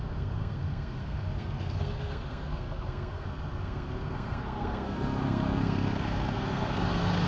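Road noise inside a moving car in city traffic: a steady low rumble of engine and tyres. About halfway through, an engine hum comes up and grows louder.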